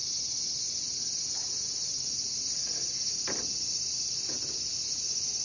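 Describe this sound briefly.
Chorus of cicadas in the trees.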